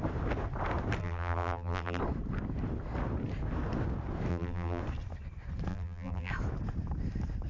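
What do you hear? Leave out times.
Wind buffeting a helmet-mounted action camera's microphone at a gallop, with irregular thuds from the horse's hoofbeats and tack underneath.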